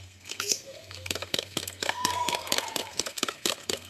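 Hot oil popping and crackling in a round multi-cup frying pan as egg-coated dough balls fry, a fast irregular run of sharp pops.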